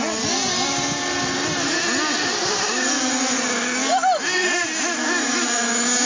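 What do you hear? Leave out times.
Several small nitro engines in radio-controlled HPI Racing monster trucks, revving up and down over one another as the trucks are driven.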